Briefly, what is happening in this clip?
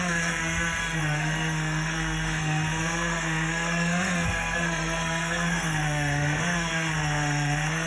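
Chainsaw cutting wood.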